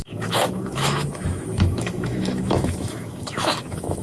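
Close-miked eating sounds: chewing a mouthful of mutton curry and rice, with a few sharp wet mouth clicks about a second apart, while fingers squelch through curry-soaked rice on the plate.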